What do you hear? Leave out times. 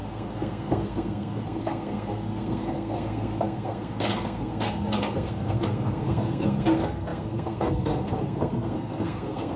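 XCMG XE700D crawler excavator travelling: a steady heavy diesel engine rumble with irregular clanks and knocks from its steel tracks.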